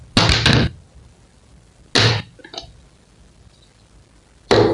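Plastic cutting board set down on a countertop with a quick double knock, then two more single knocks about two and a half seconds apart as a knife and then food are put down on the board.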